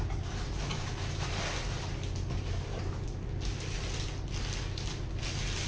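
Cardboard box flaps being opened and a headlamp in a clear plastic bag lifted out, with continuous irregular rustling and crinkling of cardboard and plastic packaging.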